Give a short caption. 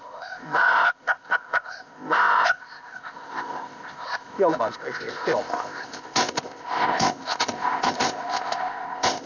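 Canada goose honking.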